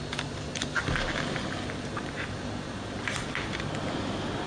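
Hands handling paper sticker sheets and pressing a sticker onto a planner page: faint paper rustles and light taps, with one sharp tick about three and a half seconds in, over a steady low hum.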